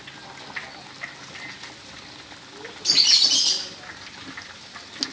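Broth simmering in a wok as a block of instant noodles is laid in, with faint ticks and a loud, high hiss lasting about a second about three seconds in.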